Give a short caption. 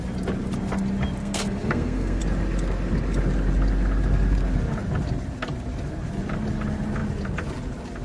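A vehicle's engine and road noise, heard from a moving vehicle, with frequent short knocks and rattles.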